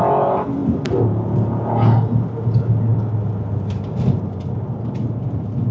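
Toyota GR Yaris driving at a steady pace: a steady low drone from its turbocharged three-cylinder engine under a dense rumbling noise of wind on the microphone and road noise.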